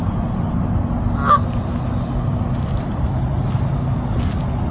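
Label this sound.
goose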